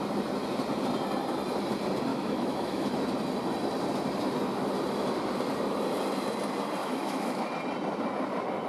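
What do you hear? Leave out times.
Freight cars of a mixed manifest train (tank cars, covered hoppers, coal hoppers) rolling past with steady wheel-on-rail noise.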